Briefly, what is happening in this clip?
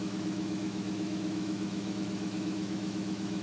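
1996 Ford Bronco's engine idling steadily, a low hum that shifts slightly in pitch a few times.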